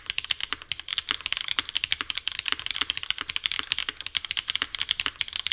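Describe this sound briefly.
Continuous fast typing on a Cloudline mechanical keyboard with lubed, filmed Cherry MX Black linear switches, an aluminium plate in an O-ring mount, and GMK ABS keycaps: a dense stream of keystrokes with a couple of short pauses.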